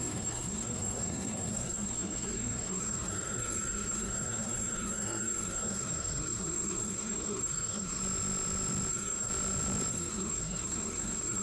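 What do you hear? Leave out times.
The twin electric motors and propellers of a Multiplex Twinstar 2 model plane droning in flight, over wind rush.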